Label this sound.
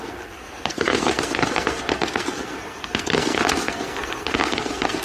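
fireworks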